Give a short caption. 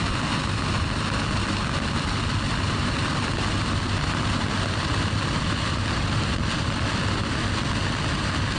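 Five Keller sparklers (Wunderkerzen) burning together: a steady fizzing hiss full of tiny crackling pops.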